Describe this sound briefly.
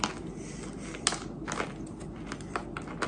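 Biting and chewing dry chunks of white clay.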